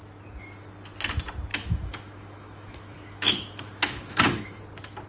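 Push-buttons on a Pioneer cassette deck's front panel clicking as they are pressed: a few light clicks, then three sharper ones a couple of seconds later, over a faint steady low hum.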